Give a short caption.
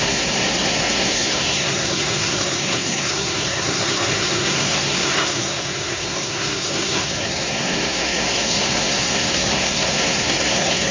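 Portable sawmill's engine running steadily.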